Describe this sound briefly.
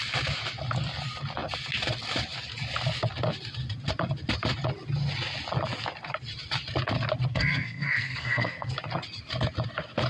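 Hands crushing and breaking a dry cast block of pure cement: irregular gritty crunching and crackling, with powder and small lumps pattering into the basin.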